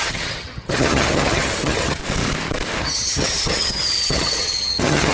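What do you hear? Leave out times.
Aerial fireworks going off loudly in quick succession: dense crackling and popping from bursting shells.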